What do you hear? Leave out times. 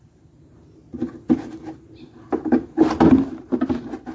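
A large black plastic flower pot being handled and turned in the hands.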